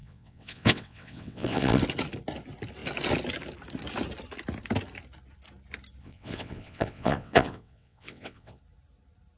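Puppies play-fighting: scuffling and scratching with scattered clicks and a couple of sharp knocks, busiest in the middle and dying down near the end.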